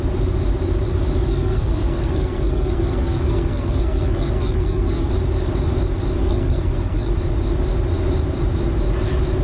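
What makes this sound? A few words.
insect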